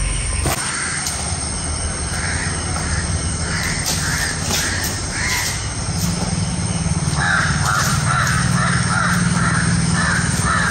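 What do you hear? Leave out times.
Birds calling outdoors.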